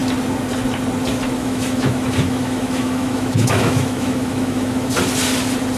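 Kitchen sounds: a steady low hum throughout, a single sharp knock about three and a half seconds in that is the loudest sound, and a short hiss about two seconds later.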